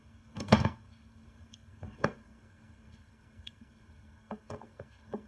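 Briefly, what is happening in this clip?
A cat's paw tapping and batting at the plastic nozzle of a running humidifier.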